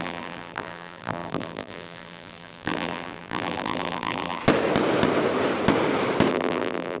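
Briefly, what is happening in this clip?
Kimbolton Regal compound firework cake firing: rapid volleys of shots over a continuous crackling hiss, with brief lulls between segments.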